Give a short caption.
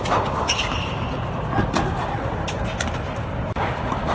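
Tennis ball struck by rackets and bouncing on an indoor hard court during a serve and short rally.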